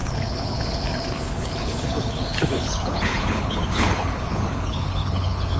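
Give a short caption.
Birds calling.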